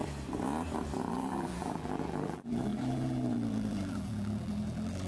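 Mazda RX-7's rotary engine revving up and down as the car pulls away. After a cut about two and a half seconds in, a Toyota Corona's engine revs up, then settles to a lower, steady pitch as it drives off.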